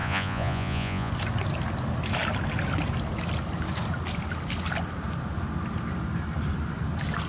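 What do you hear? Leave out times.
Shallow muddy water splashing and trickling in repeated short bursts as a woven basket scoop is dragged and lifted through it, over a steady low rumble.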